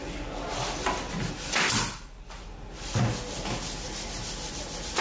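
Pneumatic pin nailer firing twice into an MDF panel, each shot a short sharp burst: one about two seconds in and another near the end.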